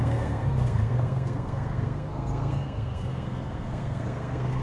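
A motor vehicle's engine running close by with a steady low hum, over general street noise; the hum stops near the end.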